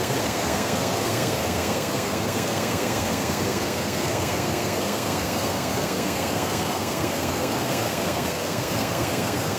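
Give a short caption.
Fast mountain river rushing over rocks, a steady loud roar of whitewater rapids close by.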